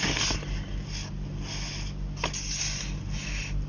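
A paper delivery note rustling and crinkling as it is handled at the start, then faint soft paper rustles and one small click near the middle. A faint low hum runs underneath.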